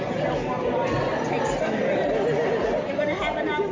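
Speech only: indistinct talking with background chatter from several voices.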